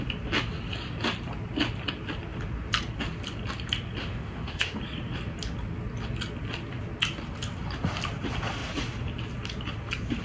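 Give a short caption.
A person chewing a mouthful of burrito bowl, faint, with irregular small crunches and clicks.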